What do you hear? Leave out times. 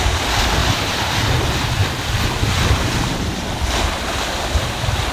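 Wind buffeting the microphone in uneven gusts over the steady rush and splash of water along the hull of a sailboat under way.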